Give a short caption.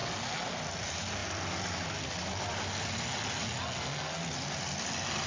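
Several compact cars' engines running and revving hard together as they ram each other in a demolition derby, a dense, steady din of engine noise.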